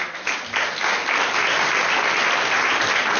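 Audience applauding, the clapping starting at once and building to full strength within about a second, then holding steady.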